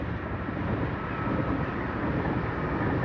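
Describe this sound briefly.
Czech Railways class 680 Pendolino electric tilting train passing.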